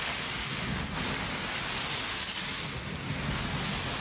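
Steady, dense rattling and rustling of a large heap of unshelled peanuts and popcorn being scooped and mixed by hands.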